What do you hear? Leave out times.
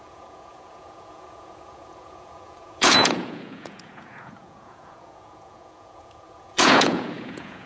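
Inland M1 carbine (.30 Carbine) fired one shot at a time.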